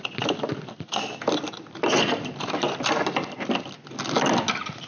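Aftermarket tuner wiring harness being pushed and pulled between the plastic-sheathed wiring looms and hoses of a car engine bay: irregular rustling, scraping and small clicks of cable and connectors against plastic.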